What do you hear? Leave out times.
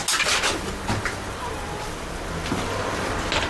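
Handling noise from work on a bicycle bottom bracket: scattered metallic clicks and knocks.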